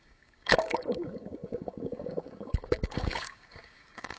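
Swimming-pool water splashing and gurgling around a camera held at the surface. It starts suddenly under a second in and dies down after about three seconds.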